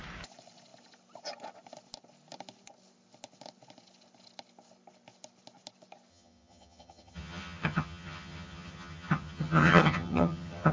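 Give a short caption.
Stir-frying rice noodles in a nonstick pan: a short sizzle.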